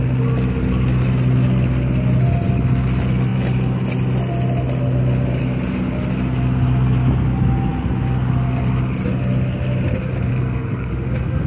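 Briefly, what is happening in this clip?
A motor vehicle's engine running with a steady low hum, under street noise.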